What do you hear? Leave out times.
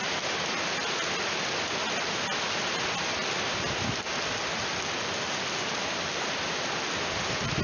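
Heavy rain falling steadily, a dense even hiss.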